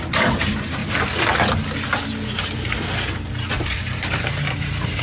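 Irregular rustling and crackling handling noises, short and uneven, over a steady low hum.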